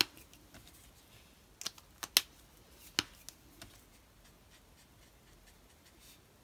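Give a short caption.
Sharp clicks of Ohuhu alcohol marker caps being pulled off and snapped back on.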